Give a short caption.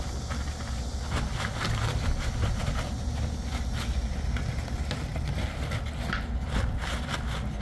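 Paper towels rustling and crinkling as hands press and pat pieces of eel backbone dry on a steel tray.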